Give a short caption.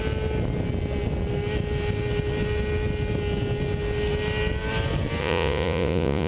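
Sport motorcycle engine at track speed, heard from the bike itself, with wind rushing past. Its pitch rises and falls as the rider accelerates and slows.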